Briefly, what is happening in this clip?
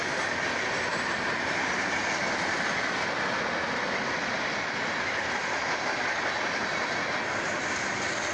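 A BNSF freight train's cars rolling steadily past, a continuous loud rumble and clatter of steel wheels on the rails.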